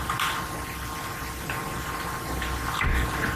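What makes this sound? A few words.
computer clicks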